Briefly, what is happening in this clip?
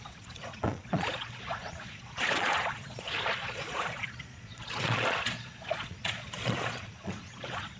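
Shallow seawater splashing and swishing in irregular bursts as a stick and a metal pole stir through it.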